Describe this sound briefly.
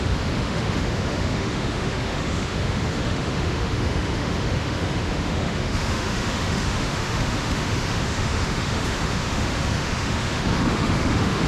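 Steady rushing of a nearby river, with a few faint bird chirps now and then.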